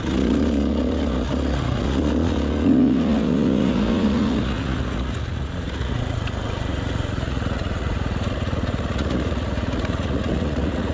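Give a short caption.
Enduro motorcycle engine running steadily.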